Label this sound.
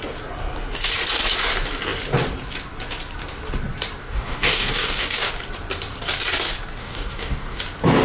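plastic wrapper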